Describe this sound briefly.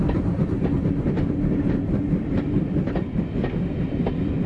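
Two GWR tank steam locomotives, a 4575 Class prairie and pannier tank No. 9466, hauling maroon Mk2 coaches past.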